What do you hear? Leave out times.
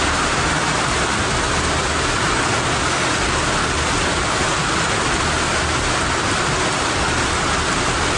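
Heavy rain falling steadily, heard from inside the workshop as an even hiss.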